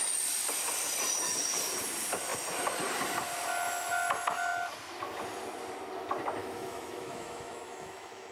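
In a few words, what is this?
train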